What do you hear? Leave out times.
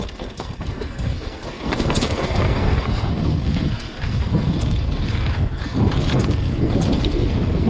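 Downhill mountain bike ride: the tyres rolling on a dirt trail, wind rumbling over the microphone, and frequent short clattering knocks from the bike over bumps.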